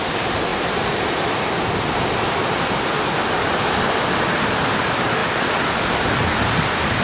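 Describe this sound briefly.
Heavy surf breaking and washing over a cobble beach, a steady loud rush.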